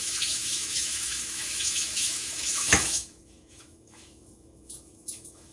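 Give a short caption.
Kitchen tap running steadily into the sink.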